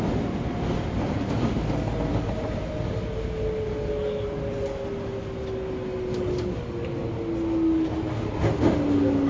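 Toei 5300 series subway car's Mitsubishi GTO-VVVF inverter and traction motors whining, with the tones falling steadily in pitch as the train slows, over wheel and rail running noise. A few clicks come about eight and a half seconds in.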